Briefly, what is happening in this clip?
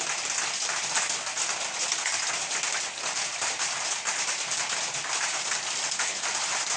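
Hail falling hard onto wet brick paving and the surroundings: a dense, steady clatter of countless small hailstone impacts over a hiss of falling ice and water.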